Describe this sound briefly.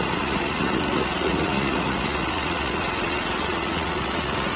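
MTZ Belarus walk-behind tractor engine running steadily under way.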